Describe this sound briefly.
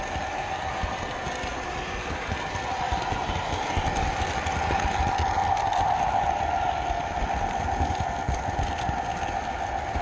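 Model train's electric motor whining steadily as it runs, with the rumble and light clicking of its wheels on the track heard from on board the moving train.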